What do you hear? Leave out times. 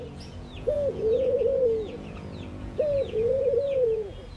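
Collared dove cooing.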